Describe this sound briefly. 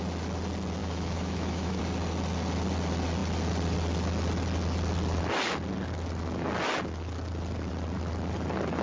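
Steady drone of an aircraft's engine heard from inside the cabin, with a deep, even hum.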